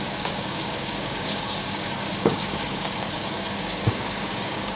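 Pork roast sizzling as it sears in hot fat in a frying pan: a steady crackling hiss. A few light clicks of tongs against the pan and meat.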